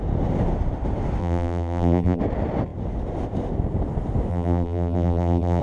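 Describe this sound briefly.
Heavy wind buffeting a helmet-mounted camera's microphone as a bicycle descends a road at speed, a steady low rushing.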